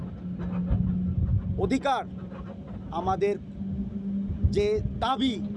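A man speaking loudly in short impassioned bursts, over the steady low hum of an idling vehicle engine.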